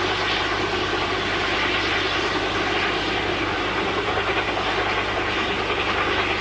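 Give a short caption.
Steam locomotive working hard.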